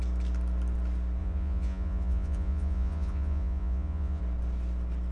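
Steady low hum with a fainter higher hum tone above it, unchanging throughout, and a few faint small clicks and rustles.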